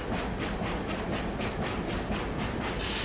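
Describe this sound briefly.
Steam train running at speed with a steady, fast, regular beat.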